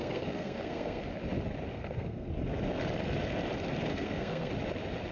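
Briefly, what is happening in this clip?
Wind rushing over the microphone of a skier's camera, together with skis scraping over groomed snow, during a fast downhill run.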